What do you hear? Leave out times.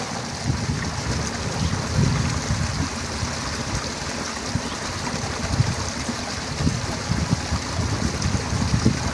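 Steady trickle of water running through a shallow, muddy irrigation ditch.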